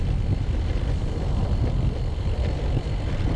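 Wind rushing over an action camera's microphone while cycling: a steady low rumble.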